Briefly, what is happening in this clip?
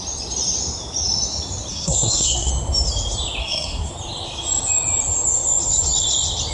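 Woodland birds singing and calling: a busy chorus of many short chirps and trills overlapping, over a low steady background rumble.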